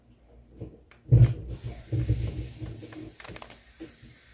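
A sharp knock about a second in, then water pouring into the reptile's food mix for about three seconds, with light handling clatter underneath.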